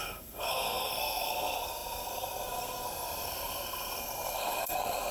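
A person breathes in briefly, then lets out one long, slow breath close to the microphone, warming an air conditioner thermostat's bimetal strip to make it call for cooling. A single sharp click comes near the end.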